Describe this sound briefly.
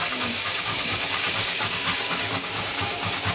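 Scratch-off world map being scratched, the coating scraped away in quick, repeated strokes with a steady hiss.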